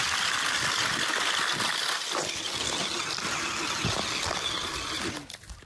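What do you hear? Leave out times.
Small RC construction models at work: steady noise from their electric drives and gears, with stones and dirt rattling and clinking.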